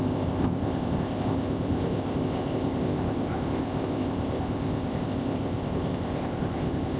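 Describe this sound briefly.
KAI Commuter electric train running at steady speed, heard from inside the carriage: an even rumble of wheels on rails and the running gear.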